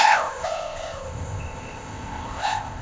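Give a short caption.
DJI FPV drone's motors and propellers spinning at a low idle.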